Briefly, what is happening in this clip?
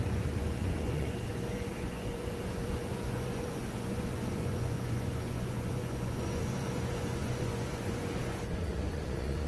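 River boat engine running steadily: a low drone with a constant hum over a rushing wash.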